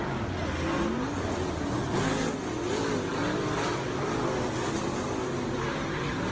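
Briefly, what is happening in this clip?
Several dirt-track race cars running laps together, their engines rising and falling in pitch as they accelerate and back off around the oval.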